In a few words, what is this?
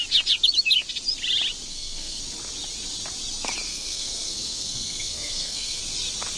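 bird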